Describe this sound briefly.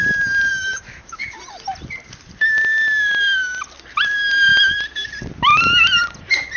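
A ten-week-old Jagdterrier puppy whining and yelping over and over in high, falling cries as it paws and bites at a wire cage trap, with bouts of scuffling and rattling between the cries.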